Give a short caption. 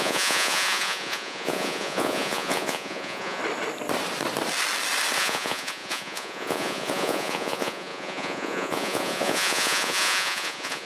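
Lesli Silver King Connect fireworks cake, a 144-shot 25 mm battery, firing continuously. Rapid launches and bursts overlap in a dense stream with no pause.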